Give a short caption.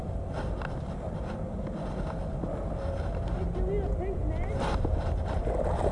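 Wind buffeting the microphone, a steady low rumble that grows slowly louder.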